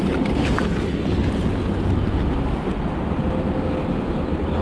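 Steady wind noise buffeting the microphone over the flow of river water around a wading angler.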